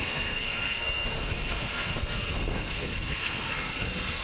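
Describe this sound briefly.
Jet engines of an easyJet Airbus A319-111 (CFM56-5B turbofans) running as the airliner rolls along the runway: a steady high whine over a continuous rumble.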